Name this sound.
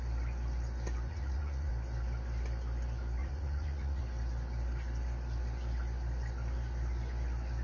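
lock picking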